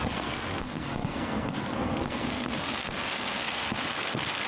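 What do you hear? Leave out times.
Fireworks display at full tempo: aerial shells bursting one after another in a dense, unbroken barrage of bangs, with crackling stars hissing between them.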